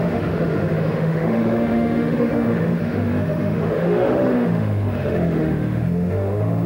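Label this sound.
car engine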